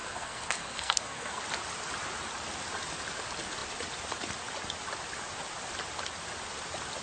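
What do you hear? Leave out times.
Stream water running steadily, with faint small drips and splashes.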